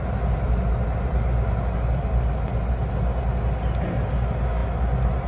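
A car's engine runs with a steady low rumble, heard from inside the cabin.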